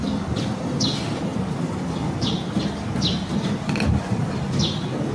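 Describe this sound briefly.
Bird chirping.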